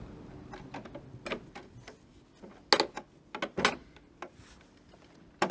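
A few faint, irregular clicks and knocks spread over several seconds. The loudest come about three and four seconds in, and a close pair near the end.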